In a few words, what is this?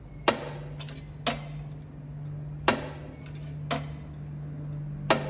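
shrinker stretcher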